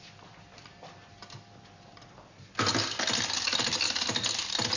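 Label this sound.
coins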